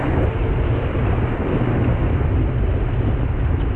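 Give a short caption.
Wind buffeting the microphone over the steady rush of whitewater as a surfboard rides a breaking wave.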